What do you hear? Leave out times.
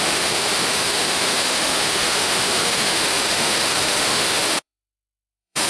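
Mountain stream water rushing and cascading down rock slabs and small falls close by, a loud steady rush.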